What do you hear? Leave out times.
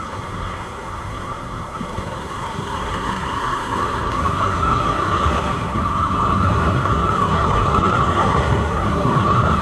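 Motorcycle engine running while riding along a road, with wind and road noise and a steady high hum.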